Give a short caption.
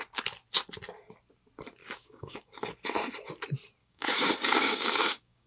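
Close-miked chewing of a cheeseburger: irregular wet mouth clicks and crunches from biting and chewing.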